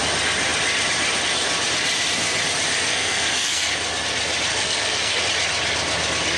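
Loaded freight train's tank cars and covered hoppers rolling past close by: a steady, loud rush and clatter of steel wheels on rail, with the drone of the lead diesel locomotives further off.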